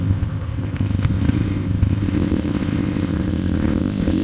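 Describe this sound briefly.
Off-road trail motorcycle engines running hard.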